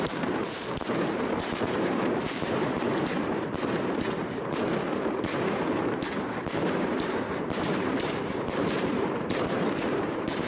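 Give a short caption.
A 120-shot, 30 mm fireworks cake firing in a rapid, unbroken string of shots, with launch reports and bursts overlapping.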